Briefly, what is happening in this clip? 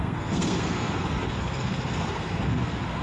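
Norfolk Southern freight train of autorack cars rolling away into the distance: a steady low rumble of wheels on rail.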